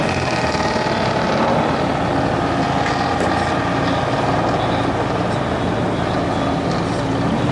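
Engines of a line of Alfa Romeo cars lapping a race circuit, several cars passing in turn, with the sound swelling briefly about one and a half seconds in.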